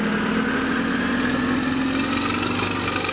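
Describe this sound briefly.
Orion VII CNG transit bus with a Detroit Diesel Series 50G natural-gas engine pulling away from a stop and accelerating. The engine note climbs and steps through gear changes of the ZF automatic.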